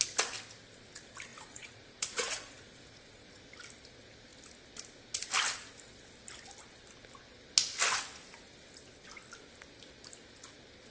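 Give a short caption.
Water balloons popped one by one with a pin.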